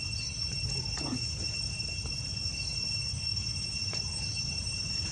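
Steady, high-pitched drone of insects, unchanging throughout, over a low background rumble, with a couple of faint clicks.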